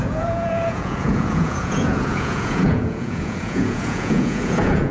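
Bus engine running with a loud, low rumble as the bus rolls slowly off a ferry's steel ramp, with people's voices close by.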